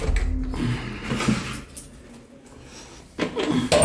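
A rim night latch on a wooden door being turned and the door pulled open, with handling noise. A short voice sounds near the end.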